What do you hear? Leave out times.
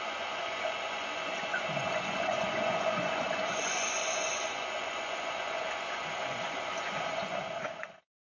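Scuba diver breathing underwater through a regulator.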